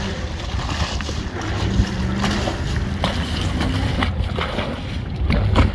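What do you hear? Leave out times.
Wind buffeting the microphone and small waves slapping, over the faint low hum of a Hurricane 187 deck boat's engine idling as it comes in slowly.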